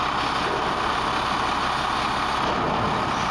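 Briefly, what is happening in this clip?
Front-loading garbage truck's diesel engine and hydraulics running steadily as the lift arms lower the emptied dumpster back to the ground.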